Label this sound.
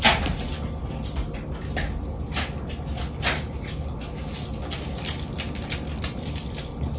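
stylus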